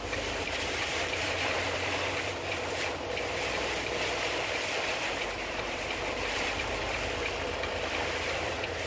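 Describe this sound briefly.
Steady rumble and hiss of a vehicle driving on a rain-soaked highway, heard from inside the cabin: tyres on wet pavement with the engine underneath.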